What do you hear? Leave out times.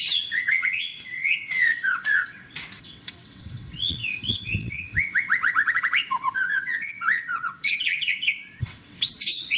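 White-rumped shama (murai batu) singing in an excited, agitated way. It sings several bouts of fast, rattling descending trills and sharp whistled notes.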